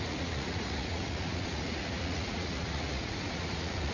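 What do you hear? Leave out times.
Water running down the water slides and splashing into the run-out pool: a steady, even rush.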